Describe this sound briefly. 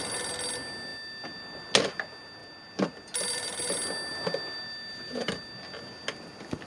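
A telephone ringing: one long ring.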